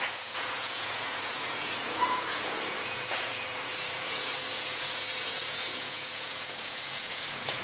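Handheld mist sprayer on a thin hose, hissing in short bursts and then in one long spray of about three seconds.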